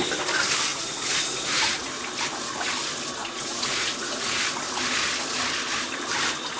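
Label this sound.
shower sprayer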